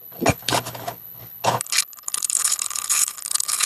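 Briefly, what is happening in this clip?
Carded action figure's plastic blister pack being opened: a few scattered clicks and taps.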